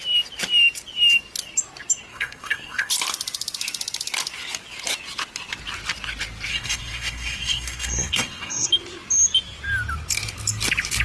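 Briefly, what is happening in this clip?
Small birds chirping in quick repeated notes, over scattered sharp clicks and crunches of a curved iron blade cutting raw fish into pieces on a banana leaf.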